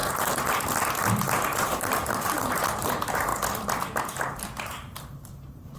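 Small audience applauding, the clapping thinning out and dying away about four and a half seconds in.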